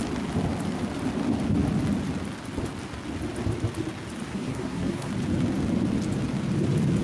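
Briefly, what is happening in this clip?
Thunderstorm: rain hissing steadily.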